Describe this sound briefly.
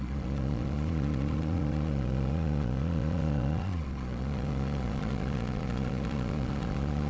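2023 BMW R1250RS's boxer twin through an open exhaust, slip-on muffler removed and catalytic converter kept.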